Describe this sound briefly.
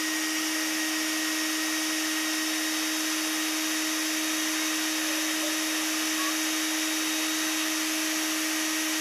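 Bee vacuum running steadily, its motor humming with a rushing hiss of air through the hose as bees are sucked up off the comb.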